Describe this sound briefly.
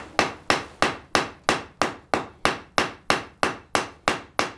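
Hand hammer striking hot steel on an anvil, forge-welding the junction of a three-legged stand.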